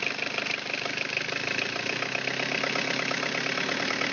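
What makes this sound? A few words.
diesel engine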